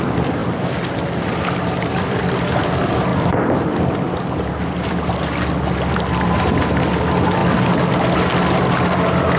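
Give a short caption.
Fireworks going off over water.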